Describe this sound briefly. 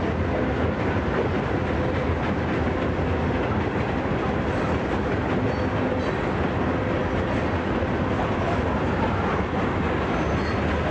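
Steel wheels of a long string of freight cars, open-top hoppers, rolling steadily past on the rails: a constant noise with a faint steady tone running through it.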